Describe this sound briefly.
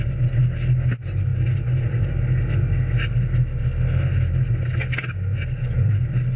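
An off-road vehicle's engine running steadily while driving.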